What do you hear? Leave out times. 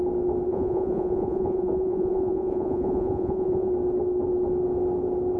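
JR Central 311 series electric train (KuMoHa 311-14) running at a steady speed: a flat whine from its MT61 traction motors over a dense rumble of wheels on track.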